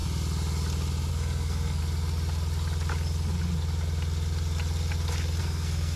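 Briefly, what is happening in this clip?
A travel trailer's fresh-water pump running continuously with a steady low hum while an open bathroom faucet draws water, the stream splashing into the sink basin. The pump keeps running because the tap is open, flushing bleach sanitizing solution through the water lines.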